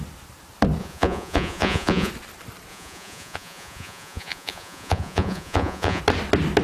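Hammer driving roofing nails into asphalt shingles: two runs of quick blows, about three a second, with a pause between them.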